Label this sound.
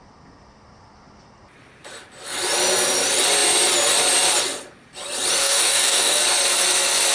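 drill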